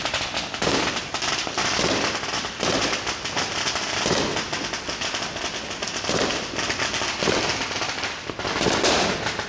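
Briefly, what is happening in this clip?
Fireworks exploding in a continuous irregular barrage, each bang trailing off with an echo.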